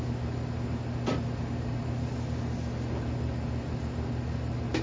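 Steady low mechanical hum, with two light clicks, one about a second in and one near the end.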